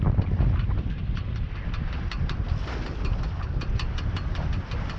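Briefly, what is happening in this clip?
Wind buffeting the microphone as a steady low rumble, with a rapid, uneven ticking or knocking running over it.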